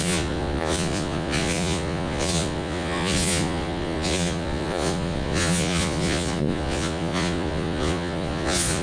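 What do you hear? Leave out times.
A spatula stirring whipped topping in a metal mixing bowl: soft squishing and scraping, with irregular clinks and taps against the bowl and a few sharper knocks.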